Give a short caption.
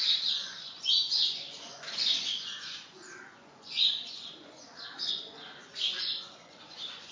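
House sparrows chirping.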